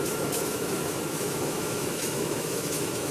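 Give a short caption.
Biomass sawdust burner firing a long flame from its nozzle: a steady, fan-like rushing noise with a steady hum, broken by frequent sharp crackles.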